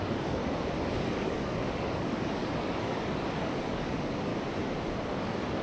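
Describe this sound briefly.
Steady rush of sea surf on the beach, mixed with wind buffeting the camera microphone.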